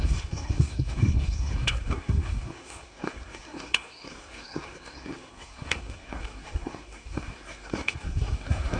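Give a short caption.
Footsteps on a stony dirt trail during a steady uphill walk.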